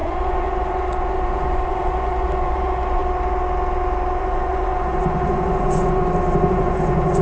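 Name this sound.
metal lathe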